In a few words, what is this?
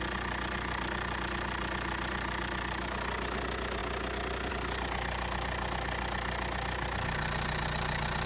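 diesel engine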